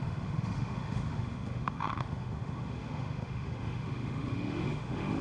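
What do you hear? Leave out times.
Old trials motorcycle engine running at low revs.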